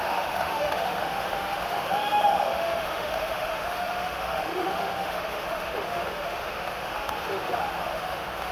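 A large crowd applauding and cheering steadily, with a few scattered shouts.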